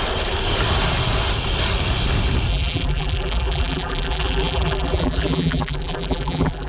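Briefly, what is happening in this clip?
Wind buffeting a GoPro's microphone while riding a Giant TCX gravel bike on a dirt trail, with the tyres crunching over the ground and many sharp clicks and rattles from the bike.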